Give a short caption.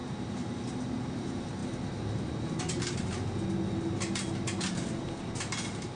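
Diesel route bus heard from inside the cabin: the engine runs steadily with clicks and rattles from the interior.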